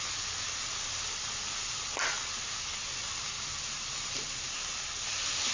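Sambal belacan chili paste sizzling steadily in a hot pan. One sharp click about two seconds in as the cap of a plastic lemon-juice squeeze bottle is snapped open.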